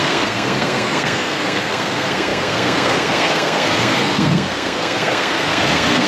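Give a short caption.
Steady rush and splash of river water churned up by 4x4 trucks wading bumper-deep through a shallow jungle river.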